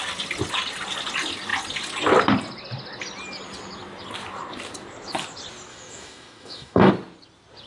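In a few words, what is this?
water, cutting board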